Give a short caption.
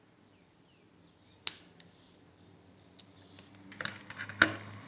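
Scissors snipping polypropylene macramé cord.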